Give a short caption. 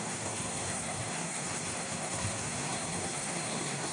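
Military helicopter running on the ground with its rotor turning: a steady turbine whine over continuous rotor and engine noise.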